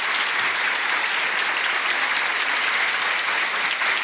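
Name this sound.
crowd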